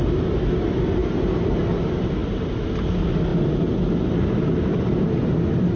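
Automatic car wash heard from inside the car cabin: rotating brushes and hanging cloth strips sweeping over the bodywork, with a loud, steady, low rumble.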